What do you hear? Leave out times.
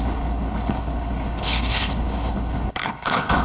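Scattered short rustling and scraping sounds with a few sharp clicks, irregularly spaced, as of things being handled.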